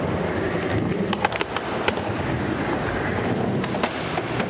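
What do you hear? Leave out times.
Skateboard wheels rolling back and forth on a wooden mini ramp, with several sharp clacks of the board and trucks striking the metal coping and deck as the rider does blunt stalls.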